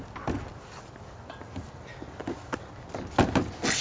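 Scattered footsteps, knocks and scuffs of people climbing and jumping on a playground climbing frame, with a louder cluster of thumps near the end as one jumps off toward the wood-chip ground.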